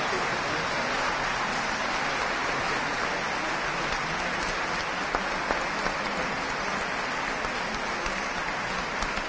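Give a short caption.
Large audience applauding in a concert hall.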